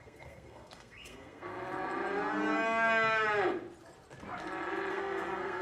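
Cattle mooing: a cow gives a long, loud bawl, then after a short pause a second long one, each dropping in pitch as it ends.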